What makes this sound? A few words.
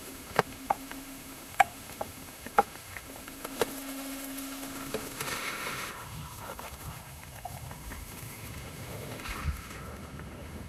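frying food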